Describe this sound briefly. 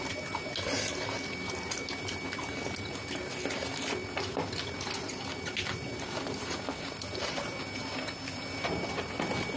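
Two people eating rice and vegetables by hand from a steel thali plate: soft chewing and mouth sounds with scattered sharp clicks and ticks.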